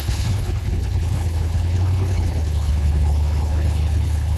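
Car engine cold-started, coming in abruptly and running at a loud, deep, steady idle.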